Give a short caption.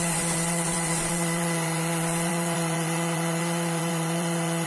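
Electric grinder grinding dried chickpeas into flour.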